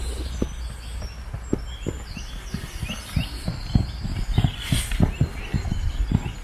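A horse's hooves thudding softly and irregularly on sand footing, mixed with a person's running footsteps, with faint bird chirps in the background.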